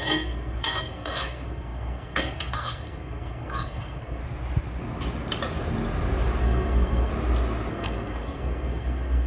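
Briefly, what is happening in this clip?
Metal spoon clinking and scraping against a ceramic bowl while eating.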